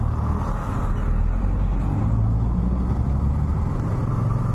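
Yamaha XTZ 150 motorcycle's single-cylinder four-stroke engine running steadily while the bike is ridden.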